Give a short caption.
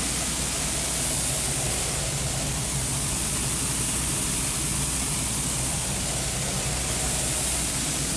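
John Deere 4400 combine running steadily at working speed, heard from the cab, with its unloading auger out over a trailer emptying the soybean tank: a constant drone with a low hum under a steady rushing noise.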